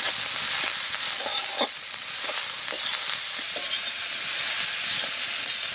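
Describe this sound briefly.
Wild mushrooms, onion and dried red chillies sizzling in hot mustard oil in an aluminium wok, stirred with a spoon that scrapes and taps against the pan.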